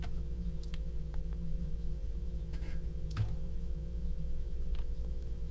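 A steady low electrical hum, with a few faint, scattered clicks of a computer mouse and keyboard being worked in a pause between words.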